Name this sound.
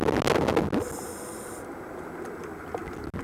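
scuba bubbles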